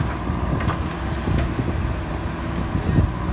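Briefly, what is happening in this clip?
JCB 3DX Super backhoe loader's diesel engine running steadily as the backhoe digs a trench.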